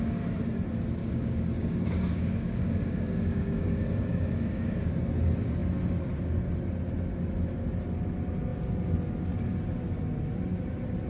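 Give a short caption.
Scania K230UB bus's nine-litre five-cylinder diesel engine and ZF gearbox running at speed, heard from inside the cabin along with road and tyre noise, the engine and gearbox note drifting slowly up and down.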